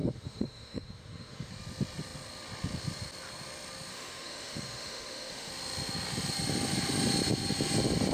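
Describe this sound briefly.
KDS Innova 550 electric RC helicopter in flight: a steady high-pitched motor whine over the main rotor's whoosh.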